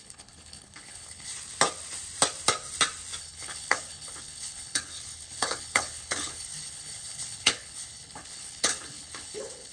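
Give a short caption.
Rice frying and sizzling in a metal wok on a portable gas stove, with a steady hiss, while a metal spatula scrapes and clinks against the pan at irregular intervals as the rice is stirred.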